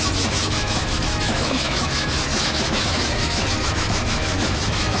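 Green scouring pad scrubbed hard against a blue-painted metal panel in quick back-and-forth strokes, scouring off grime.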